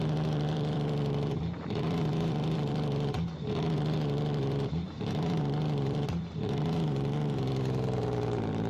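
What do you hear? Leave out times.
International 9300 truck's diesel engine pulling hard through a run of quick upshifts.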